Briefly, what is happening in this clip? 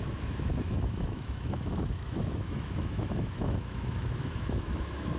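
Traffic riding noise recorded from a moving vehicle: a heavy, steady low rumble of engines and tyres, with wind buffeting the microphone.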